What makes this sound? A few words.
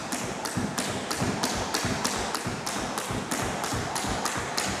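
skipping rope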